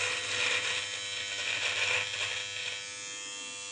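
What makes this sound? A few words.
hair trimmer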